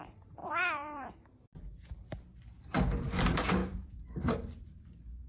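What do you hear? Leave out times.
A cat meowing, three calls that each rise and fall in pitch, the first trailing in from before.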